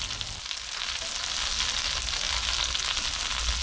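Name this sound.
frying pan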